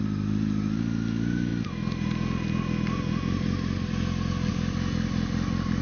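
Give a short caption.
Motorcycle engine running at low speed through slow cone-slalom riding.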